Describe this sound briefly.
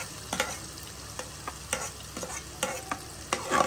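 Chopped onion frying in hot oil in a non-stick kadai: a steady sizzle.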